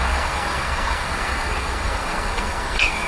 marnach, memorial bell and flags
A small memorial square with an old bell and a group of flags that flatter in the wind while their ropes play the metal pole. Nearby the main road with dense morning traffic and more distant a group of sheeps at a farm yard.
Marnach, Denkmalglocke und Flaggen
Ein kleines Denkmal mit einer alten Glocke und einigen Flaggen, die im Wind flattern, während ihre Seile an ddie Metallpfähle schlagen. Nebenan die Hauptstraße mit dichtem Morgenverkehr und weiter weg eine Gruppe von Schafen auf einem Bauernhof.
Marnach, cloches et drapeau du mémorial
Un petit square commémoratif avec une vielle cloche et un groupe de drapeaux qui flottent au vent tandis que leurs câbles cognent contre le mât en métal. A proximité, la route principale avec un trafic matinal intense et plus loin encore, un groupe de moutons dans la cour d’une ferme.
Marnach, Luxembourg, 13 September